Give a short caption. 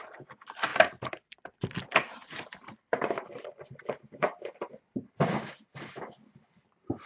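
A cardboard box of 2014 Panini Black Gold trading cards being handled and opened by hand: irregular knocks and thunks with cardboard scraping and rustling.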